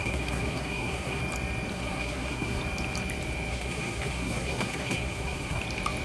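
Tabletop waterfall fountain running: water trickling and dripping steadily into its basin, with a faint steady high whine underneath.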